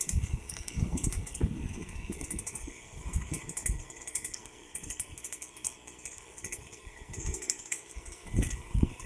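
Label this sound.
brush cutter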